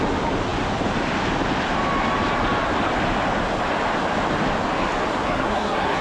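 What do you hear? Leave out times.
Sea waves washing onto the shore in a steady rush, with wind buffeting the microphone.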